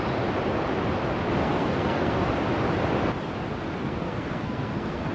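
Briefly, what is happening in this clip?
Steady rushing outdoor noise with no distinct events.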